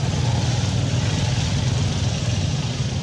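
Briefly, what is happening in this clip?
Steady low drone of a running engine or motor, with a hiss over it.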